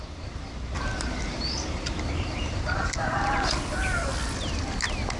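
Chickens clucking, a few short calls, with several sharp clicks and a steady low rumble underneath.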